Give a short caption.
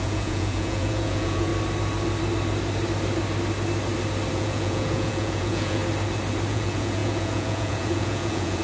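CNC notching lathe running with a steady machine hum and drone, without distinct cutting knocks.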